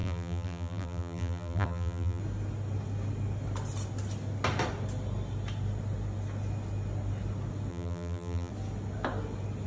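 A few sharp clacks of a knife and meat on a plastic cutting board as beef is sliced into thin steaks, the loudest a double knock about four and a half seconds in. A steady low hum runs underneath.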